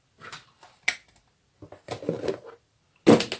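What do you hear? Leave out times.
Plastic lid being fitted onto a plastic tub.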